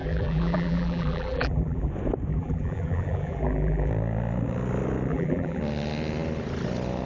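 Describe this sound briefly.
Daihatsu Atrai kei van's 660 cc turbocharged engine running steadily while driving slowly along a rough dirt track, with road rumble from the tyres.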